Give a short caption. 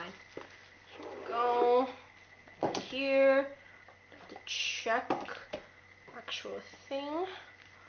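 Clear plastic shrink wrap crinkling and crackling as it is peeled off a boxed CD album.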